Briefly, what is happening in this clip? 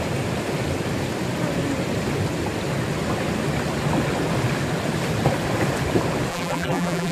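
Steady rush of flowing stream water.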